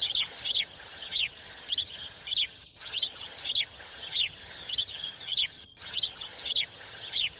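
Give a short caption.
Forest birdsong ambience.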